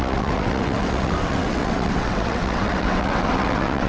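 Road traffic: cars passing at low speed over a steady low rumble of street noise, a little louder near the end.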